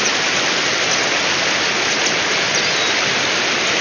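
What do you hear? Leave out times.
Steady rush of river rapids: an even, unbroken hiss of running water.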